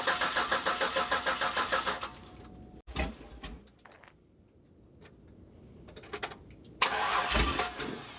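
A Chevy Silverado pickup's engine cranks on the starter in a fast, even churning for about two seconds without catching. There is a thump about three seconds in, then a second, shorter crank attempt near the end.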